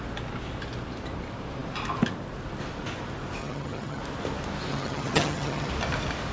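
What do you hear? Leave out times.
Steady rumble of road traffic passing close by, with a few sharp clinks of kitchen utensils.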